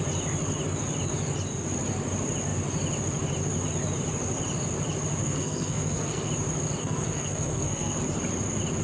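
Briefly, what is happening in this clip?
Continuous high-pitched insect drone, with a lower series of short, rapidly repeated chirps coming and going over it.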